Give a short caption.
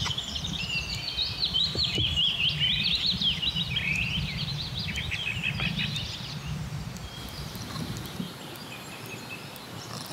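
Songbirds singing in rapid chirping trills, one phrase after another, over a low steady rumble. A few faint knocks come from handling the hatchet head and wooden handle.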